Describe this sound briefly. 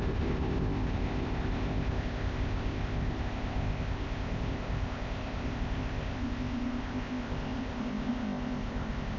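Rubber-tyred Santiago Metro Line 1 train braking to a stop.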